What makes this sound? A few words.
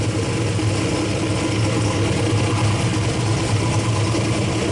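car engine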